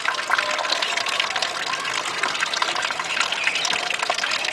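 Thin stream of water running from an open outdoor metal tap, a steady trickle with many small splashes.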